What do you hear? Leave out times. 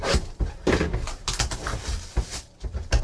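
Card boxes and pack wrappers being handled on a tabletop: a run of knocks and crinkling.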